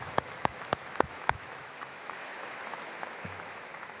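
Crowd applauding, with a few loud, sharp claps close to the microphone in the first second and a half. The applause then goes on as an even patter and fades slightly near the end.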